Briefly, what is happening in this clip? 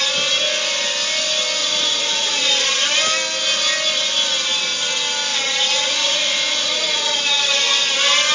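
Blade Nano QX micro quadcopter flying, its four small electric motors and propellers giving a steady whine whose pitch wavers up and down constantly as the throttle is worked to hold altitude.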